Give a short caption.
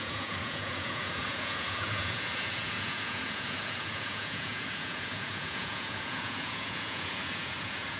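OO gauge model trains running round a wooden track helix: the steady running noise of small electric motors and wheels rolling on the rails.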